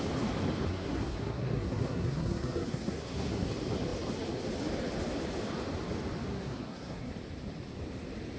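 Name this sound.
ocean surf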